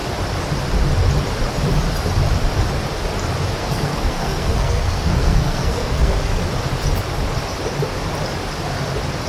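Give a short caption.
A river stream running steadily, with a few light clicks of a knife cutting vegetables over the pot.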